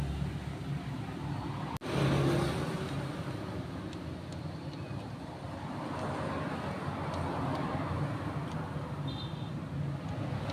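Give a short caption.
Philips electric hand mixer running, its beaters working flour into whipped egg batter in a glass bowl. A low rumble gives way.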